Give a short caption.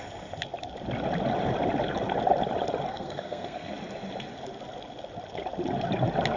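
Underwater water noise recorded during a dive.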